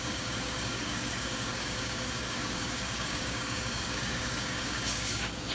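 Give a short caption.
Tube laser cutting machine running as it cuts through a metal tube.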